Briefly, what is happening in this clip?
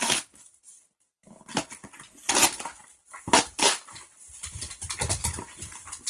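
Plastic packaging crinkling and rustling in short spells as a parcel is handled.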